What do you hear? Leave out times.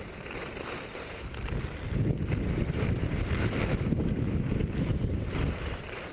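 Wind rushing over the microphone of a camera worn while skiing downhill, mixed with the hiss and scrape of skis on groomed snow.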